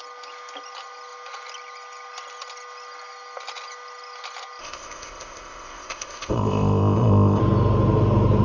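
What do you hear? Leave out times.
Aluminium drink cans being loaded into a can vending machine's columns: faint light clicks and knocks over a steady high hum.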